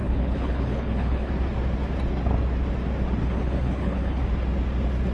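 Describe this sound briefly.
Steady low wind rumble on the microphone.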